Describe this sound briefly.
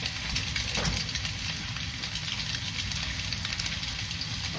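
Shredded potatoes frying in hot oil in a skillet, a steady crackling sizzle.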